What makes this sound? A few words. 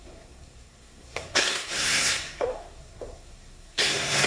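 power tool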